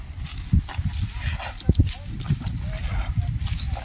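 Outdoor field sound: a steady low rumble, most likely wind on the microphone, with scattered thuds, the strongest about a second in and again near the middle, and faint voices in the background.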